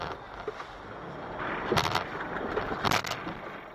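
Vehicle engines running under load as a Toyota Land Cruiser Prado is towed out of deep snow, with steady noise that grows louder about halfway through and a couple of sharp knocks about two and three seconds in.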